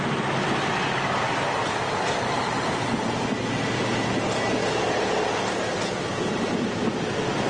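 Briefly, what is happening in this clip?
KiHa 183 diesel multiple unit pulling out and running past close by at low speed: a steady diesel engine hum with wheel and car noise.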